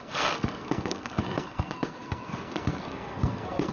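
Aerial fireworks shells bursting in quick, irregular succession: a rapid string of sharp bangs, with a brief hiss about half a second in.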